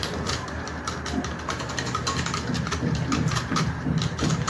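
A utensil ticking quickly and irregularly against a glass bowl as a liquid milk and yogurt mixture is stirred briskly by hand.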